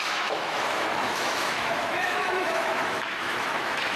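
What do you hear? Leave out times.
Ice hockey on an indoor rink: a steady scrape and hiss of skates on the ice, with frequent sharp clacks and thuds of sticks, pucks and the boards, and players calling out now and then.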